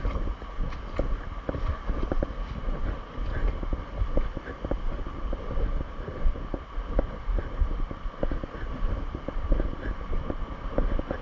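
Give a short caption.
Wind buffeting the microphone over a steady rush of flowing river water, the Virgin River in the Narrows.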